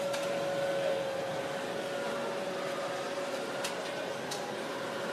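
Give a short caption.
Delta 3D printer running: its stepper motors give faint whines that rise and fall in pitch, over a steady hum with one held tone.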